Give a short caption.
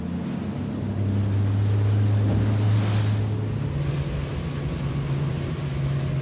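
Outboard motors running at cruising speed as boats plane through chop, with water rushing and wind noise over a steady low engine hum.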